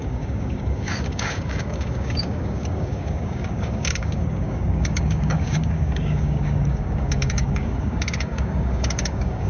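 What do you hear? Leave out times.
A vehicle engine running steadily with a low rumble, over scattered sharp metallic clinks and scrapes as tow chains and the crash-damaged car body are handled.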